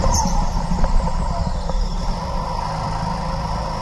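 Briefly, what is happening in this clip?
A go-kart's motor heard onboard while lapping.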